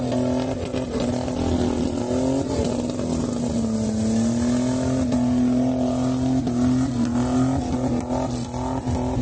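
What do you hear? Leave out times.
Off-road 4x4 race vehicle's engine running hard through deep mud.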